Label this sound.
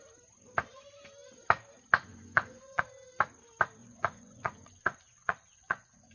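knife chopping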